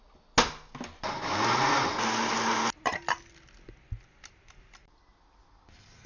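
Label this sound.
blender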